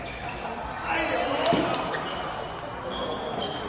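Table tennis ball clicking sharply several times off paddles and the table during a rally, over voices in a large, echoing hall.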